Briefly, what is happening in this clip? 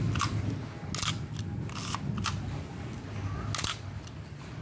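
Nikon FE2 35 mm SLR body being test-fired: about four sharp clacks of the shutter and mirror releasing, with the longer ratcheting stroke of the film-advance lever cocking it between shots.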